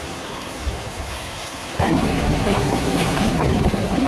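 Fast glacial river rushing over stones, a steady hiss of water mixed with wind on the microphone, becoming much louder about halfway through.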